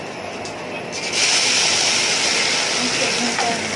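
Egg-and-vegetable omelette batter hitting hot oil in an aluminium pan: a sudden loud sizzle starts about a second in and goes on steadily as the batter spreads and fries.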